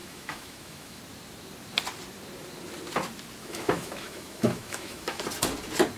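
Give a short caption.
Scattered light clicks and knocks.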